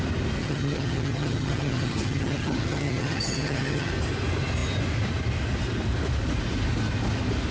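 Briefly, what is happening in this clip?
Union Pacific double-stack freight train rolling past, its cars making a steady rumble with occasional clicks and faint high squeals.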